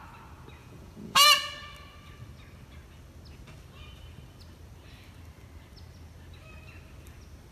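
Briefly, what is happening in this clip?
Indian peafowl (peacock) honking.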